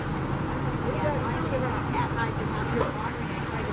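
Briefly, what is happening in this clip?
Fire engine's engine running steadily.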